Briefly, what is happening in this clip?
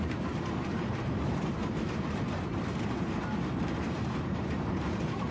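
Tram running along its rails, heard from inside the car: a loud, steady running noise of wheels on track and motors.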